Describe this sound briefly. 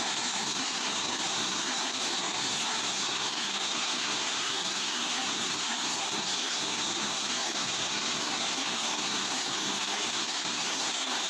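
Rainwater stream running fast, a steady, unbroken rush of water.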